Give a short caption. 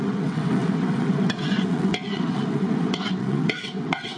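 A metal ladle stirring and scraping sauce in a wok over a steady low rumble.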